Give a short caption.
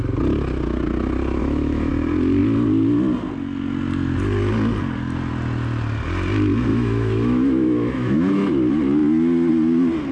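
Dirt bike engine revving on a lap of a dirt track, its pitch climbing and dropping again and again as the rider accelerates, shifts and rolls off the throttle.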